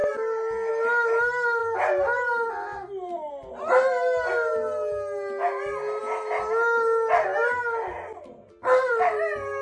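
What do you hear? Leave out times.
An Alaskan Malamute and a Siberian husky howling together: a series of long howls, each sliding down in pitch, with short breaks between them.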